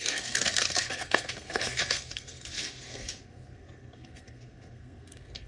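Plastic packaging crinkling as trading cards are handled, busy for about three and a half seconds, then a few faint clicks.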